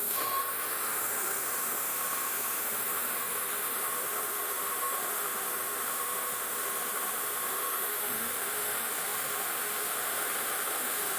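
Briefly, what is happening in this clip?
Metal lathe running while turning a metal disc, with the steady hiss of a mist coolant sprayer over the machine noise.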